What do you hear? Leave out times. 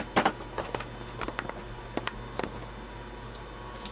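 Scattered clicks and knocks of hands and tools working on the pipes and fittings under a kitchen sink.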